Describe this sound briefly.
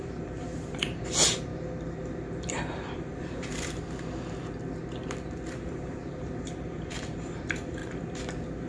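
Someone eating a plate of oxtails and rice: chewing, with scattered short clicks and scrapes of a fork on the plate.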